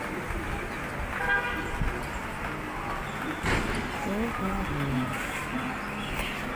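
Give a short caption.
Outdoor residential-courtyard ambience with faint bird calls and distant voices.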